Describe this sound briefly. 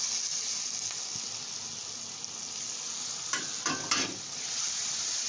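Ghee and spice masala sizzling in a non-stick wok with freshly added tomatoes, green chillies and onions.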